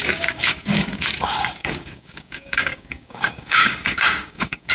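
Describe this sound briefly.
Metal clinks, clicks and scrapes of motorcycle drum brake shoes being worked onto the brake backing plate by hand, coming in irregular bursts.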